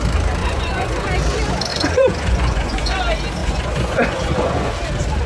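Busy street ambience: a steady low rumble of vehicle engines, with scattered voices and laughter over it, one briefly loud about halfway through.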